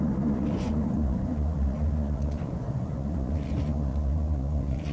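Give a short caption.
Steady low background rumble.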